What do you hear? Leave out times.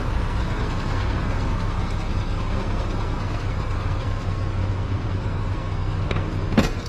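Mitsubishi Fuso Fighter's 6M60 inline-six turbo diesel idling steadily.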